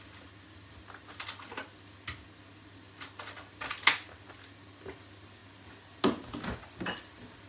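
Scattered light clicks and knocks of a plastic food tray and a kitchen knife being handled over a wooden chopping board as raw chicken breasts are laid out, with a low steady hum underneath. The sharpest knocks come about halfway through and again about two seconds later.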